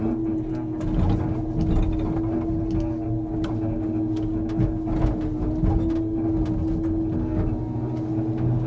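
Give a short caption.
Scania timber truck's engine running at a steady speed, with scattered clicks and knocks over it.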